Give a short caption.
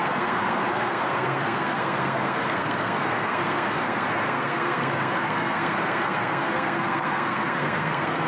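Steady outdoor traffic noise.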